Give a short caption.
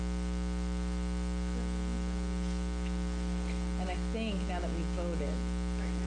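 Steady electrical mains hum with a stack of evenly spaced harmonics.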